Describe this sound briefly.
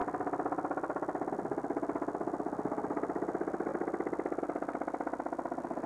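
A steady engine drone that holds at an even level throughout.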